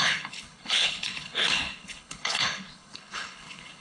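Partly assembled 168F single-cylinder diesel being turned over slowly by hand to bring the piston back to top dead centre: a series of short scraping clicks from the moving internals, about one every second.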